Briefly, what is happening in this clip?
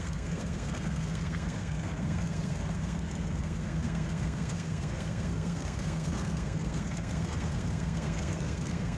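Vehicle engine running steadily while driving along a rough road, a constant low drone over road noise.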